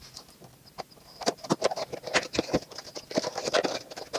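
Small cardboard toy box being handled and opened by hand: a scatter of light taps and rustles, starting after about a second.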